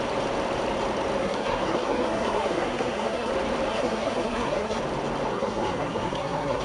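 Jeep driving at a steady speed, heard from inside the cabin: an even rush of tyre and road noise under a steady engine hum that steps up slightly in pitch about four and a half seconds in.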